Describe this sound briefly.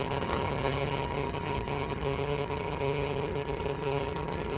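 Steady machinery hum with several held tones and a low drone, unchanging throughout, with a faint knock or two from handling.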